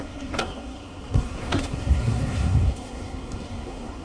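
Several faint, separate clicks and taps, with a soft low rumble about two seconds in, over quiet room tone.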